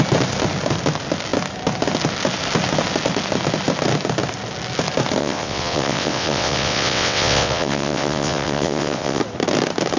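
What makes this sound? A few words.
fireworks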